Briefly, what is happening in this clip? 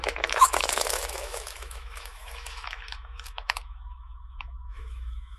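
A car tyre slowly crushing a plastic bottle packed with gel water beads.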